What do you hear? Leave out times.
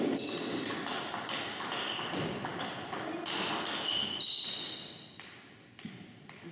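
Table tennis rally: the plastic ball clicking off the players' bats and bouncing on the table in quick succession, with short ringing pings, echoing in a large hall.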